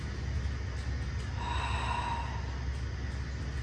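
A soft, breathy exhale about halfway through, over a steady low hum.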